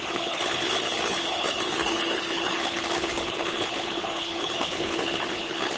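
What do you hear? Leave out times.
Imarflex electric hand mixer running at a steady speed, its twin wire beaters whirring through creamed butter and egg whites in a glass bowl, with a constant motor tone.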